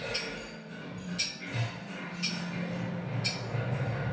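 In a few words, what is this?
ticking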